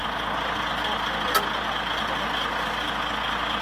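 A flatbed crane truck's engine running steadily, with a single short click about one and a half seconds in.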